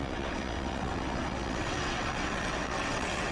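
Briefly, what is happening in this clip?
Twin-engine widebody jet airliner passing low overhead on landing approach with its gear down.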